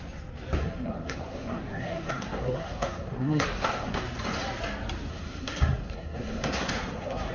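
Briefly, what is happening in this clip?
Busy restaurant ambience: background diners' voices, with scattered short clinks of spoons and cutlery against plates and dishes.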